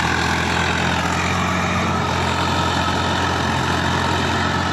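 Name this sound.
tractor engine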